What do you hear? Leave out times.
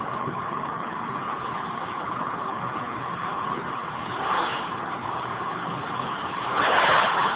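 Steady engine and tyre noise from inside a car cruising on a highway at about 75–85 km/h. Brief rushing swells come as oncoming trucks and cars pass, several times.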